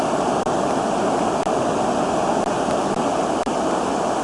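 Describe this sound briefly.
Sea surf breaking on a rocky shore: a steady wash of noise.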